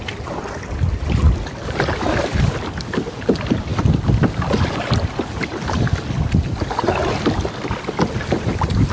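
Kayak paddle blades dipping and splashing through the water in uneven strokes, with wind buffeting the microphone.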